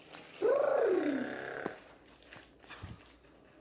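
A child's drawn-out vocal sound, rising briefly then falling in pitch over about a second, ending at a sharp click.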